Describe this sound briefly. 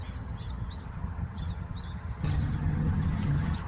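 Small birds chirping in short repeated calls over a steady low rumble.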